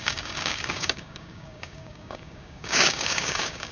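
A knife cutting through a pumpkin's tough stem, with dry vine leaves crackling and rustling around it; a louder rustling scrape about three seconds in.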